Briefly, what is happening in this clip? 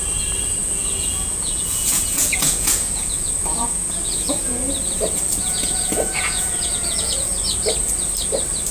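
Aseel chickens pecking grain off a concrete floor: sharp pecking taps.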